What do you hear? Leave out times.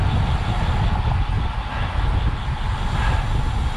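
Steady wind rush on a bicycle-mounted camera's microphone, with tyre and road noise, from riding at about 40 km/h in a road-bike group.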